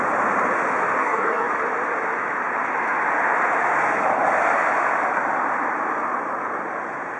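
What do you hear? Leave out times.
Passenger trains rolling over the station tracks.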